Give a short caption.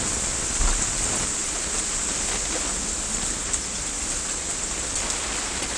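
Steady rain from a severe storm falling.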